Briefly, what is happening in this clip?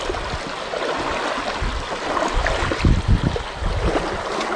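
Shallow river water running over a stony riffle, a steady rushing hiss.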